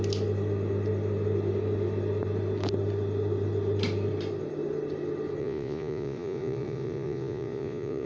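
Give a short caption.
Steady electric motor hum with a few light clicks.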